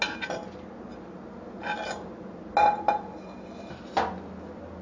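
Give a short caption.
Steel spatula clinking and scraping against a stainless steel plate as it pushes and presses a lump of cooked chana dal paste. About six separate clinks and scrapes.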